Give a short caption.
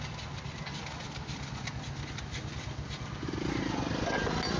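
Hand-cranked ice shaving machine grating a block of ice into shaved ice.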